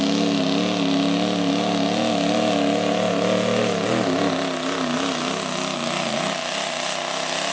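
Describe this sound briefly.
Two diesel pulling trucks, one after the other, running at full throttle while dragging a weighted pulling sled. The first engine's note wavers up and down.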